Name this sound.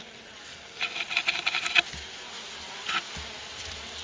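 bees and skunk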